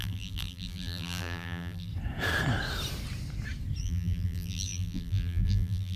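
Open-air ambience: small birds chirping over a steady low rumble, with one brief louder sound about two and a half seconds in.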